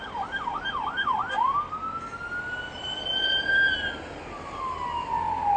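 Emergency vehicle siren in a fast yelp, about three sweeps a second. About one and a half seconds in it switches to a slow wail that rises and then falls away, over a steady hum of traffic.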